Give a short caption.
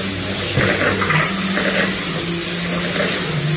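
Kitchen faucet running steadily into a stainless steel sink as potatoes are rinsed under the stream, with scattered light clicks and knocks of handling throughout.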